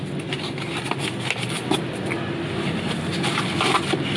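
Cardboard flashlight box and its foam insert being handled as the flashlight is taken out: short taps, clicks and rustles, with a cluster of them near the end. A steady low rumble runs underneath.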